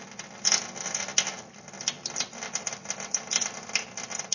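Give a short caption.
Thin stream of water from a kitchen tap splashing into a stainless steel sink while a cat laps at it, a rapid, irregular patter of clicks over a steady rush of water.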